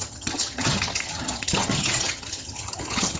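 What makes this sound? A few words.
plastic wrap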